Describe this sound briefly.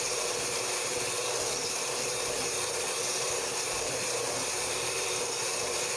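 Contempo electric hand mixer running steadily at one speed, its beaters whisking egg yolks, sugar and grated orange peel in a stainless steel bowl.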